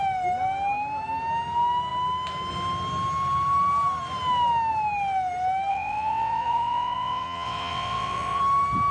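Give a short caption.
Fire engine siren wailing.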